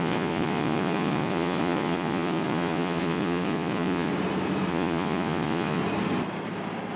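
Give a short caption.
Heavy diesel earthmoving machinery running and working: the steady run of big diesel engines under a dense rumble of material being handled, with gravel pouring from a bucket.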